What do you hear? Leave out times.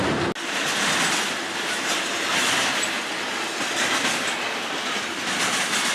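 Double-stack intermodal container cars of a long freight train rolling past at close range: a steady rumble with wheels clicking over the rail joints.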